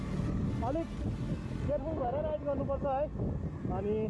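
Motorcycle engine running with road and wind noise as the bike gathers speed, with a voice over it about a second in and again from two to three seconds.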